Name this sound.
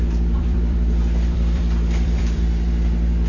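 hum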